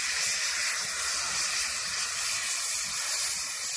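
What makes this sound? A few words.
steam locomotive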